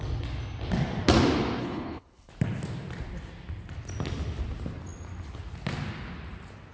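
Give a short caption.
Football being dribbled and kicked across a wooden sports-hall floor.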